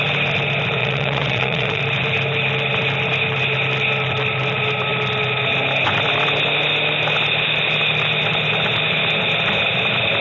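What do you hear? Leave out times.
Motorcycle engine running at road speed under a steady rush of wind.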